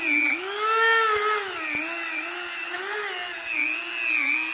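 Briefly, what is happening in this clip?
Dremel rotary tool spinning a buffing pad inside an exhaust port of a cylinder head.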